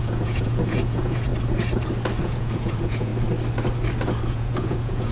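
Plastic adjustment knob on a pressure washer unloader valve being unscrewed by hand: a run of faint, irregular scratchy ticks from the threads and the gripping hand, over a steady low hum.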